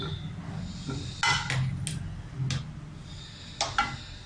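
Steel spoon clicking against a nonstick frying pan and wooden spatula as desi ghee is scooped into the hot pan, with a soft sizzle of the ghee melting. A sharp click comes about one and a half seconds in, and a couple more near the end.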